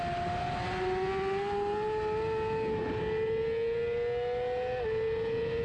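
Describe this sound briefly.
A 600 cc superbike engine heard from on board at race pace.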